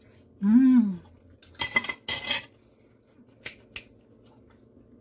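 A short hummed "mmm" of enjoyment, its pitch rising then falling, while eating a mouthful of chicken pot pie. Then a fork and knife clink and scrape on a ceramic plate for about a second, followed by two light clicks as the cutlery is laid on the plate.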